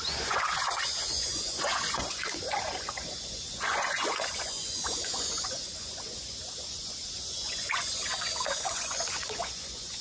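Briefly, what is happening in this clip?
Water trickling and splashing in irregular sloshes, with a few sharper clicks among them.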